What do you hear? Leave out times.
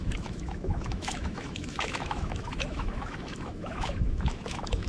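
Wind rumbling on the microphone, with many short, irregular clicks and crackles scattered through it.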